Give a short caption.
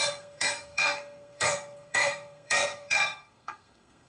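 Hand hammer striking a red-hot steel tong rein on an anvil's edge, drawing out the bar.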